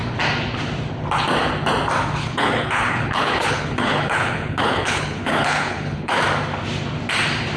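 Table tennis rally: the ball is struck back and forth, clicking off paddles and the table in a steady rhythm of about two hits a second.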